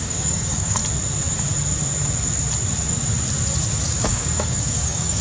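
Outdoor ambience: a steady low rumble, with a continuous high-pitched whine above it and a few faint clicks about half a second in and again near the end.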